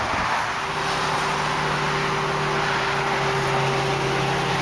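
Trunk lid of a 2005 Volkswagen Passat shut with a sharp double thud, followed by a steady low hum with a rushing noise.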